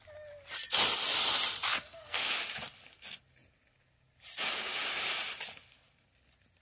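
Sand being sifted: shovelfuls of sand thrown against a leaning mesh screen, each a rushing hiss of grit pouring through, three times.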